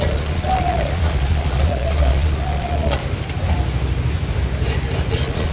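Bata fish being scraped against a boti blade to take off its scales, a few short scraping clicks, while a dove coos several times in the background, short falling calls about a second apart.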